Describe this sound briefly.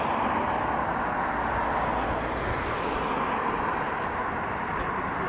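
Boeing 777-200ER's twin GE90 jet engines at takeoff thrust: a loud, steady rush of jet noise as the airliner rolls, rotates and climbs out.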